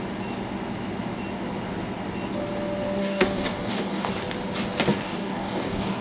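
A steady low hum over faint room noise, with a run of sharp clicks and knocks starting about halfway through.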